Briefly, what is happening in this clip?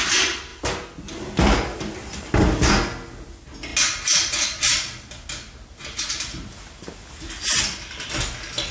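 Metal wheelbarrow parts knocking and clinking as the handles and brace brackets are fitted and bolted to the upturned tray.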